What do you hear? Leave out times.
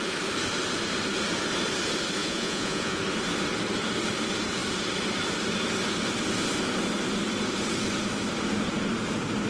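Etihad Airways Boeing 777 taxiing past, its twin GE90 jet engines running at low taxi thrust with a steady hum and faint whine.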